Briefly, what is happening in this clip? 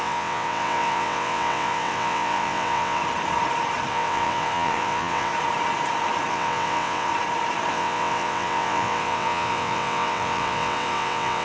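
Centre lathe running with its chuck spinning while the turning tool cuts a metal bar down in a step-turning pass: steady machine noise with a constant whine.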